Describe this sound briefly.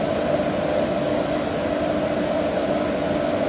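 Rooftop mushroom-cap exhaust ventilation fans running with a steady, unchanging mechanical drone and a constant hum tone.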